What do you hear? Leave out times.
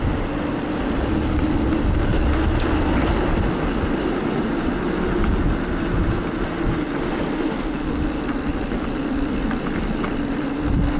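Steady drone of a vehicle's motor while riding along a road, under heavy wind rumble on the microphone.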